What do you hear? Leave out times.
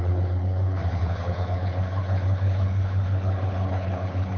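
Valmet farm tractor's diesel engine running steadily under load, driving a PTO forage chopper that grinds dry corn stalks into animal feed.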